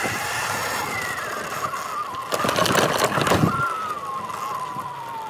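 Segway X260 electric dirt bike's motor whining, its pitch falling as the bike slows down, over tyre and wind noise. About two and a half seconds in comes a short burst of rough rushing noise.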